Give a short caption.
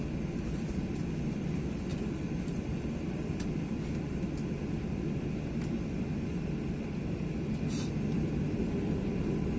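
Cabin noise inside a Boeing 737-800 taxiing: the CFM56-7B engines' steady low rumble.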